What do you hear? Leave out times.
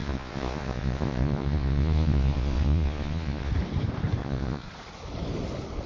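Wind buffeting the microphone, heavy and rumbling, with sea waves breaking and washing over shoreline rocks.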